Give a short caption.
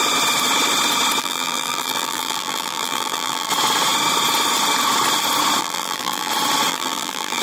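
Electric food chopper's motor running steadily, its blades churning raw chicken into a smooth paste for bakso.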